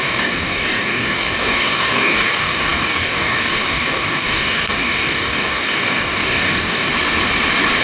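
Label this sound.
river rapids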